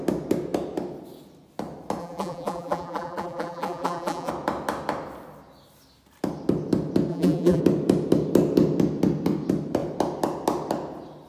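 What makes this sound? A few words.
mallet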